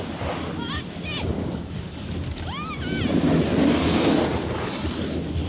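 Wind on the microphone and the hiss of snowboards sliding over snow, swelling about three and a half seconds in, with two short high calls that rise and fall, about a half and two and a half seconds in.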